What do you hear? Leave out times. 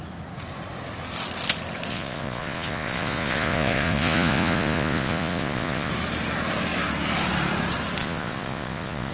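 Road traffic.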